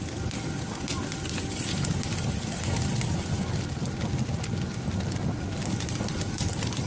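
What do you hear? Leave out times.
Wood log fire burning in a fire pit: a steady low rush of flame with frequent sharp pops and crackles from the burning logs.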